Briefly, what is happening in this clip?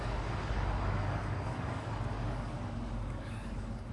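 Road traffic on the highway bridge overhead: a steady low rumble.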